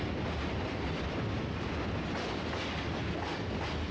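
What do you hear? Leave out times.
Ballast train's wagons rolling along, wheels clattering over rail joints amid a constant heavy rumble.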